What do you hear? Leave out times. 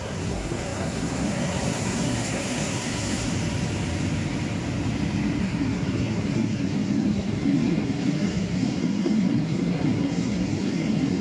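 Class 86 electric locomotive passing at the head of a rake of coaches.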